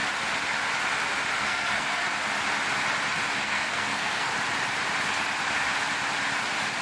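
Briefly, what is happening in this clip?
Heavy rain mixed with hail pouring down onto a paved road, a steady dense hiss of falling drops and pellets.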